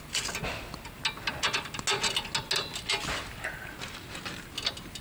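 Light metallic clicks and ticks of a drum-brake rod, its adjuster nut and washer being handled by hand, the sharpest about two and three seconds in.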